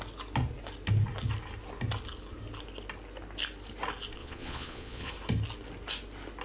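Close-miked chewing of a mouthful of spiced rice pulao eaten by hand: wet mouth clicks and smacks, with a few low thuds from the chewing.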